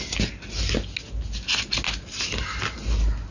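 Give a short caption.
Paperback book pages being opened and turned by hand: faint, scattered papery rustles and crackles.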